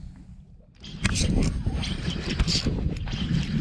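Wind and water noise on a small flats skiff: a steady rush with crackles starting about a second in, after a brief near-quiet moment.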